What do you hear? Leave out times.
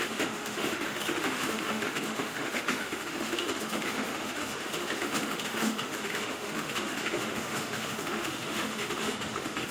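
Steady rain: an even hiss of falling water with many individual drops ticking sharply within it.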